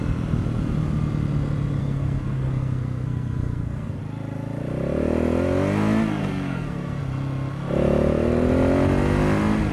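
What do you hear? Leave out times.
Husqvarna TR 650 Strada's single-cylinder engine under way, its pitch climbing in several pulls as the bike accelerates, with breaks between them at the gear changes, over steady wind rush.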